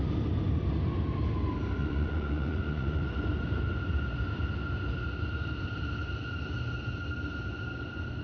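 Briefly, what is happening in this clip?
R179 subway trains moving through an underground station: a loud, steady rumble of wheels on rails.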